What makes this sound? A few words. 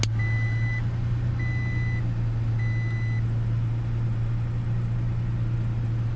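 truck engine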